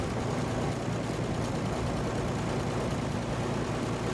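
The 1946 Oliver 70 Row Crop tractor's six-cylinder engine runs steadily as the tractor drives along, heard close behind its upright exhaust stack.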